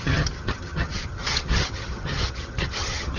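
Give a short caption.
Red pencil scratching on paper in quick, rough sketching strokes: a steady run of short scratches.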